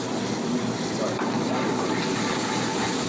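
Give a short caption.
Shrimp and vegetables sizzling steadily in sauce in an aluminium sauté pan over a gas flame, with a couple of sharp clicks.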